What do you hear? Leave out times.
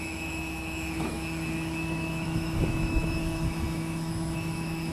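Beech Sierra's electro-hydraulic landing gear pump running with a steady hum while the gear extends on jacks.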